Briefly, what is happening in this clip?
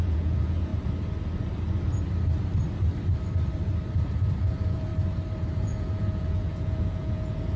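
Inside the cabin of a taxiing Boeing 787: a steady low rumble from its GEnx-1B engines at low thrust, with a steady whine on top.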